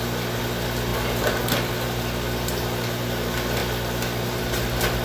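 Steady electrical hum of an aquarium filter pump, with a few faint clicks here and there.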